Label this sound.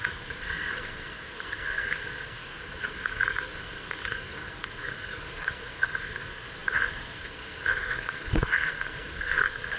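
footsteps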